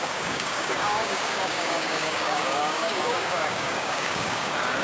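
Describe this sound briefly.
A steady rush of churning whitewater around a river-rapids ride raft, with riders' voices faint in the background.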